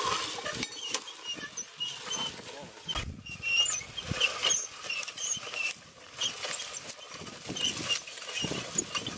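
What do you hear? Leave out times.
A metal wheeled plate seeder rattling and clicking irregularly as it is pushed over rough, stony tilled soil, its chain drive and seed plate turning, with footsteps on the dirt.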